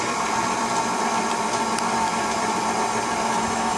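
Electric mixer running steadily on low, whisking cupcake batter of sugar, oil, egg whites and lemonade concentrate, with a constant motor hum. One brief tick about halfway through.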